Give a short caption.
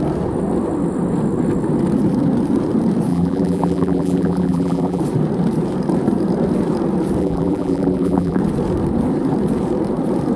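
Pedal-powered rail velocipede running on 7¼-inch gauge miniature railway track.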